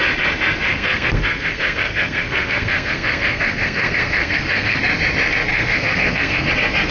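Recorded steam-locomotive chuffing played for an HO-scale Fleischmann steam tank engine model as it pulls its coaches away: a steady rhythm of hissing exhaust beats. A single sharp click sounds about a second in.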